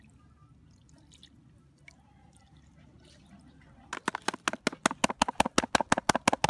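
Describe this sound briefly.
Sauce poured faintly from a bottle over raw chicken feet in a plastic tub.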